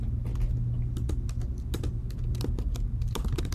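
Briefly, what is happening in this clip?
Typing on a computer keyboard: a run of irregular key clicks over a low, steady hum.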